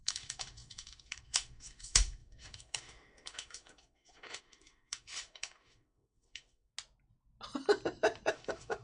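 Metallic foil trading-card pack being torn open and handled, giving irregular crinkles and sharp clicks, the loudest about two seconds in. Near the end a quick run of crinkles comes as a card in a plastic magnetic holder is slid out of the foil pouch.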